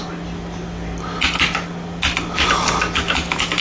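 Computer keyboard keystrokes: three clicks about one and a half seconds in, then a quicker run of about a dozen through the second half, typing a password at an SSH login prompt.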